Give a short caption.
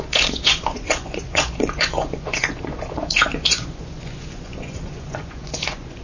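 Close-miked eating of a cream-filled sponge roll cake: bites and chewing with many short mouth clicks, coming in clusters with quieter spells between.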